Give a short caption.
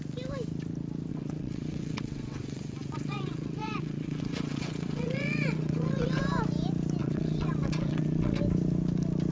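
Chicken grilling over a small wood fire, sizzling and crackling, under children's voices calling out. A steady low hum runs underneath.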